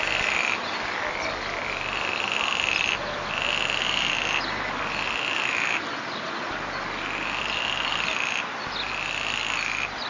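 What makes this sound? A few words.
animal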